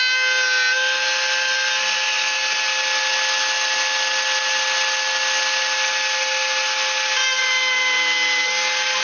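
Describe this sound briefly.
DeWalt plunge router running at full speed, routing a slot in wood along a jig: a steady high motor whine over cutting noise.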